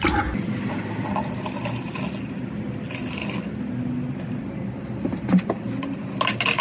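Thick Evapo-Rust rust-remover liquid being poured from a plastic bucket into a plastic tub: a steady pouring and splashing into plastic. A brief louder burst of noise comes near the end.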